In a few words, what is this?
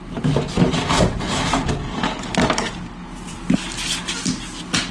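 scraping and handling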